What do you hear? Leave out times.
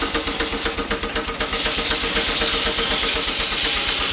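Belt-driven circular sawmill running: the driving engine keeps up a steady, rapid rhythmic beat through the flat belt.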